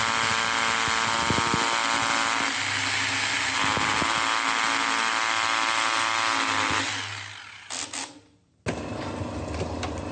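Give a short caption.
Electric woodworking power tools running with a steady motor hum that changes pitch and loudness at several points.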